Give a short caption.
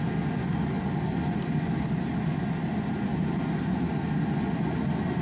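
Steady, even rushing noise from a stovetop wok stir-fry, with a few faint clicks.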